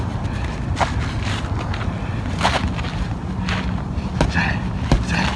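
Strikes landing on held striking pads: a few sharp slaps spaced out, faint at first and sharper near the end, with shuffling footwork on grass between them.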